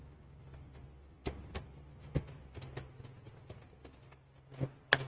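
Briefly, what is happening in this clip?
Scattered sharp taps and clicks of a stylus on a pen tablet, about seven in all.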